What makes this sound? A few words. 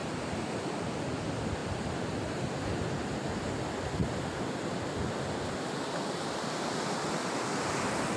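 ocean waves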